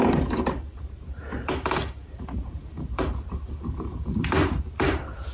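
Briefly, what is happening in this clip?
Phillips screwdriver working a long screw through a light switch and a box extender into the electrical box: faint scattered clicks and scrapes.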